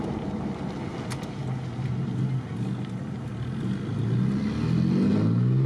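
Car engine and road noise heard from inside the cabin, a steady drone; about four seconds in the engine note rises as the car accelerates.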